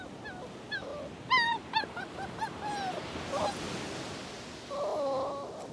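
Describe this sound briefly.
Breaking surf washing steadily, with a string of short, high, wavering whining calls from an animal over it.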